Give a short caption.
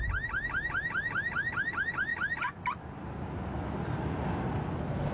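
Car-alarm siren sound in two runs.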